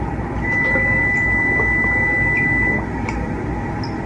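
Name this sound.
beep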